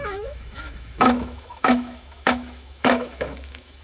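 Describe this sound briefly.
Long hollow bamboo pole rammed end-first into the ground again and again.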